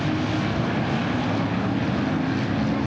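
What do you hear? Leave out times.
A pack of V8 dirt-track stock cars racing, their engines running loud and continuous, the pitch rising and falling as they throttle through the turns and past.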